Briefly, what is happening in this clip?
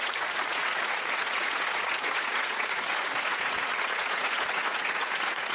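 Audience applause.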